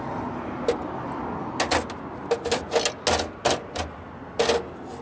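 Small metal valve parts and pliers clinking and clattering against a perforated steel plate as an air valve is taken apart: about a dozen sharp, irregular knocks, the last one loudest.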